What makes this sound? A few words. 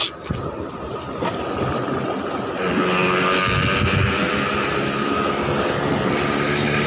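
engine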